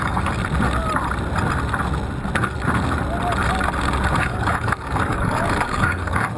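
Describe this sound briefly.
Steel roller coaster ride heard from a camera on the car: loud wind rushing over the microphone mixed with the rumble of the train on the track, with riders' voices rising over it a few times.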